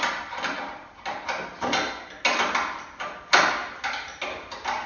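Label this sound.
hand tool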